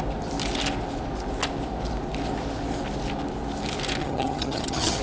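Thin Bible pages being leafed through by hand, a few soft paper rustles and a small click, over a steady low hum.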